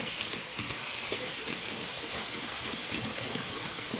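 A hand squelching and sloshing through runny egg batter in a plastic bowl, in irregular wet squishes as the fingers squeeze and stir it.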